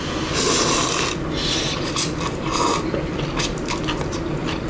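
Two people eating instant jjajang cup noodles with chopsticks: a long noodle slurp about half a second in and a shorter one near two seconds, with quiet chewing and small clicks around them.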